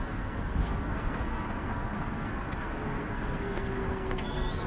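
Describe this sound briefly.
City street traffic noise: a steady wash of cars passing on a multi-lane road.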